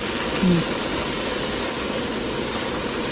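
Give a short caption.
Salmon fillets sizzling steadily on the grate of an electric indoor grill.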